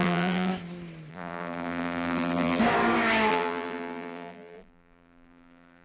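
Rally car engine revving hard at high speed, briefly lifting off about a second in with the pitch dropping, then pulling hard again and fading away about four and a half seconds in. A quieter steady engine hum remains afterwards.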